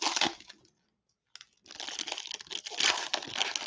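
Foil wrapper of a 2020 Donruss football card pack crinkling as it is torn open by hand, in two stretches with a brief silence about a second in.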